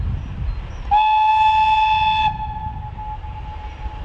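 VL8m electric locomotive's high-pitched whistle blown once for about a second and a half, starting about a second in, then trailing off into a fainter tone for about two more seconds. Under it runs the low rumble of the approaching train.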